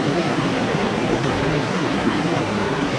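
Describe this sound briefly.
Steady rushing noise of two portable gas camping stove burners running.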